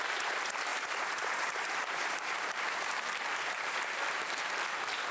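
A large audience applauding steadily, a dense round of many hands clapping.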